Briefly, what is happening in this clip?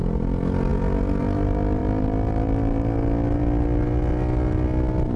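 Yamaha R15 V3's 155 cc single-cylinder engine breathing through a LeoVince GP Corsa carbon short exhaust, accelerating hard through the gears.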